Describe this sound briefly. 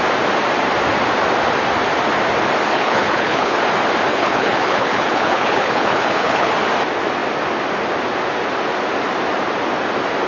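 Toyohira River rapids rushing steadily through a rocky gorge.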